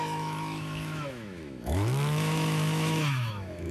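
Mitsubishi TB26 two-stroke brush cutter engine revved high on the throttle, let fall back, then revved up again sharply about one and a half seconds in and let drop toward idle near the end.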